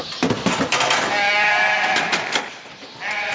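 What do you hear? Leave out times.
Sheep bleating several times.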